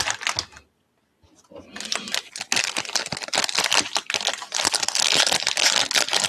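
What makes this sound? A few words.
foil wrapper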